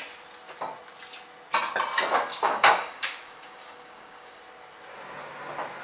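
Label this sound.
wok and ladle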